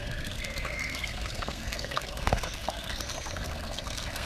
fourth pond, piramida, maribor - now everything is green here
Maribor, Slovenia